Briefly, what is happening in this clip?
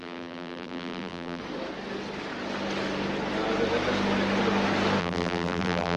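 A boat's motor running with a steady low hum, under a haze of water and wind noise.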